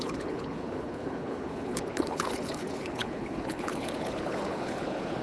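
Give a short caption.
Steady rush of a flowing river close by, with a few small splashes and trickles as hands and a chinook salmon move in the shallow water while the fish is released.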